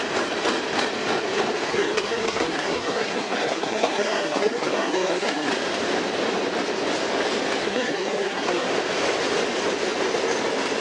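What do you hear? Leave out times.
Cars of a long, heavy mixed freight train (boxcars, gondolas, tank cars) rolling past: a steady rumble with the wheels clacking over the rail joints.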